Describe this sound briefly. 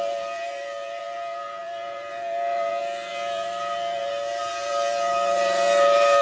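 Federal Signal Thunderbolt 1000T outdoor warning siren starting up and sounding a short alert.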